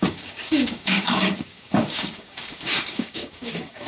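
Short, muffled vocal sounds and bumps of shuffling from children seated close by, in a few separate bursts with a short pitched sound about a second in.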